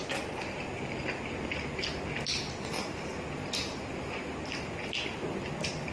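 Close-miked wet eating sounds of rice and chicken curry being eaten by hand: chewing with irregular short lip smacks and squelches, a dozen or so scattered clicks.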